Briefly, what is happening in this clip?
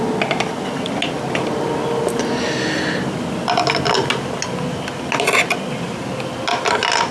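Scattered light clicks, taps and small metal clinks of tools and parts being handled on the open cylinder head of a Kawasaki Ninja 500 engine, irregular and faint.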